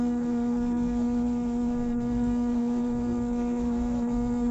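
Steady electrical hum: one low tone with a string of evenly spaced overtones, holding level and pitch throughout.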